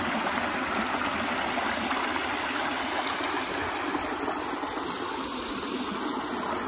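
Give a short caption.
Shallow rocky creek running over stones and a small cascade, a steady rush of water that starts abruptly a moment in and holds even.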